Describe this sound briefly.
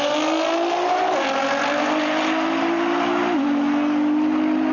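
Modified 1,100 hp Nissan GT-R's twin-turbo V6 at full throttle from a rolling start.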